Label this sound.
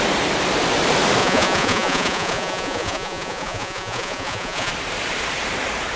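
ocean waves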